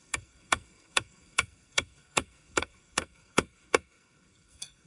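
Claw hammer driving a nail into a wooden pole: ten steady blows, about two and a half a second, then one lighter knock near the end.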